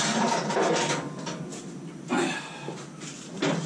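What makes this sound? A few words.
gantry crane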